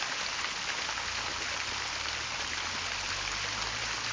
Fontaine Place de la réunion - Paris
Mise en service de la fontaine - octobre 2010
Paul-Eugène Lequeux (architecte) 1858
Albert-Ernest Carrier-Belleuse (sculpteur)
Cataloguée dans "les fontaines disparues de Paris"
Paris, France, October 2010